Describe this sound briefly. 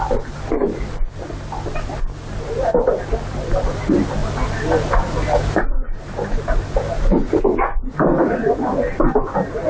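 Indistinct chatter of many voices talking over one another, with no single voice standing out, over a steady low electrical hum on an old film soundtrack.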